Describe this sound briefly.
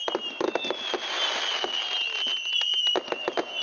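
Firework cake firing screaming whistle shots in quick succession: many overlapping high whistles, each falling in pitch, with sharp bangs and crackle throughout.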